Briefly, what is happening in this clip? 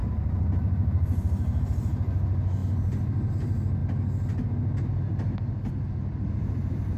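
Class 67 diesel locomotive's EMD two-stroke V12 drone fading as it pulls away.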